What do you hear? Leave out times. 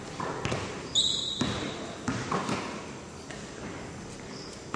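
Basketball bouncing on a court floor in a large echoing hall: a handful of irregular sharp thuds.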